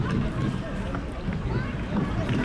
Largo do Santuário do Bom Jesus, Braga, Portugal - Lake with boats - Lake with boats
Lake with people sailling small wooden boats, Bom Jesus de Braga Sactuary. Recorded with SD mixpre6 and AT BP4025 XY stereo microphone.
8 September